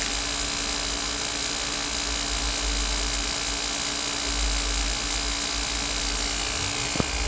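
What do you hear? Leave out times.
A steady electrical-sounding hum with an uneven low rumble beneath it, broken by a few faint clicks.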